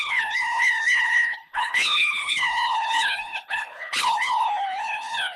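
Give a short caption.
Two Chinese Crested dogs howling together: long, wavering, overlapping howls that slide up and down in pitch.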